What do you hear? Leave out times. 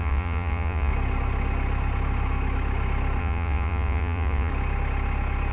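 Tractor engine running steadily to drive a hydraulic post hole auger boring into dry soil.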